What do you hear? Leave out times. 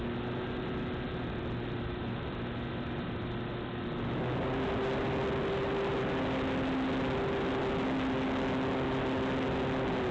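A large RC plane's propeller and motor heard from a wing-mounted camera, a steady drone mixed with heavy wind noise.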